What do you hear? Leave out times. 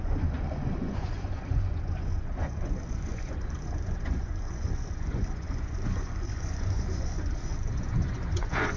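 Outboard engine running with the boat under way, mixed with wind buffeting the microphone in a steady, uneven rumble. A few sharp clicks or knocks come through it.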